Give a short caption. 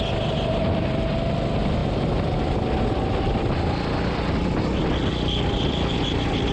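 Kart engine running at race pace, heard from the driver's seat over a steady rush of noise.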